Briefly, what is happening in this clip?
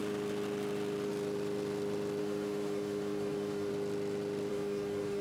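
Honda push mower's single-cylinder four-stroke engine running steadily on a work stand after a carburettor and governor adjustment.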